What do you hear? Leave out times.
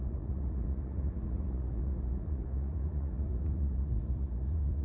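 Steady low rumble of a car driving at road speed, tyre and engine noise heard from inside the car.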